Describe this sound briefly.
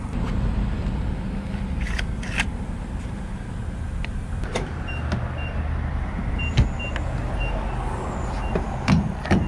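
Fuel pump nozzle filling a pickup's tank.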